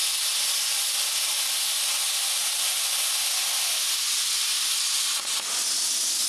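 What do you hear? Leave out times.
Plasma cutter torch cutting 3 mm steel plate with its current turned down.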